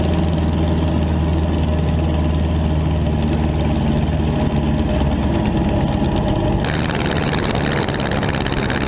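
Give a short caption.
Steady engine noise with a rushing hiss, changing abruptly several times.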